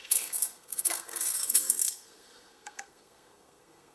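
A ring of metal measuring spoons jangling and clinking for about two seconds as they are picked up, then a single light click about three seconds in.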